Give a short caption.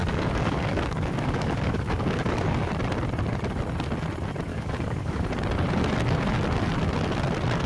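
Motorcycle engine running on the move, a steady low rumble with wind rushing over the microphone.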